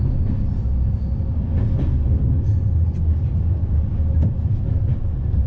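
Passenger train running on the line, heard from inside a coach: a steady low rumble of wheels on rails, with a few faint clicks.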